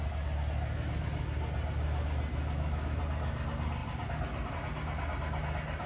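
A steady low engine-like drone that eases off about three and a half seconds in.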